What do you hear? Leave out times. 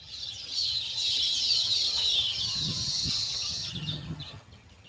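Zebra finches chirping in dense runs of quick, high, falling notes.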